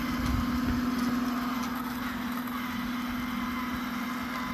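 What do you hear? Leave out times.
Radio-controlled model tank running as it drives through snow, a steady mechanical drone with one strong held tone that slowly fades as the tank moves away.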